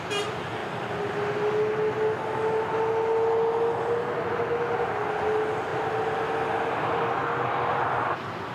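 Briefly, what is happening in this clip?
Jet airliner engines at an airport.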